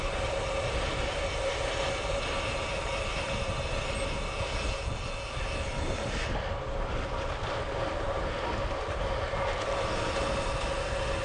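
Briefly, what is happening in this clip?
Wind rushing over a bike-mounted camera's microphone, with tyre and drivetrain noise from a road bike rolling along at speed.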